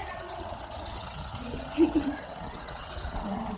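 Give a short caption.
Small electric motors spinning the plastic propellers of a homemade bottle toy helicopter, a steady high-pitched whir.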